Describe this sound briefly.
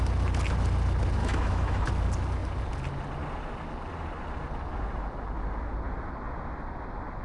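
Film soundtrack of street ambience.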